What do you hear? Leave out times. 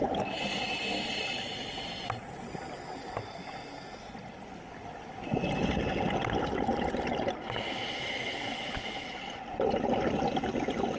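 Scuba diver breathing through a regulator underwater: a hiss on each inhalation.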